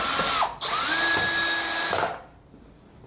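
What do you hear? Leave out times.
A DeWalt cordless drill driving screws through metal strong-tie brackets into 2x4 framing.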